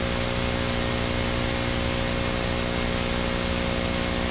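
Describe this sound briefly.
Steady hiss and buzzing mains hum from the playback and transfer of an old VHS tape, with a faint high whine, unchanging throughout; the tape's soundtrack itself is silent under the title cards.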